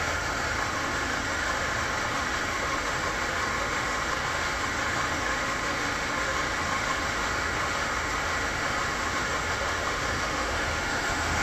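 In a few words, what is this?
diesel engine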